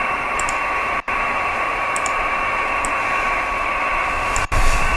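Amateur radio receiver audio playing through the DSP: steady band hiss cut off above about 3 kHz, with a faint steady whistle running through it. The audio drops out briefly twice, and a few computer mouse clicks sound over it.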